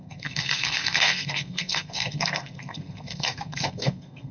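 Trading cards being handled and set down on stacks: a run of rustling and crinkling with quick light slaps, dying away near the end.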